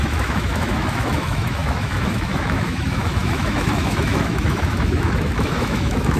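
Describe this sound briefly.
Motorcycle running along a gravel road and onto grass.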